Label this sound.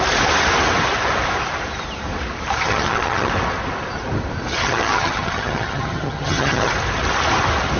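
ocean waves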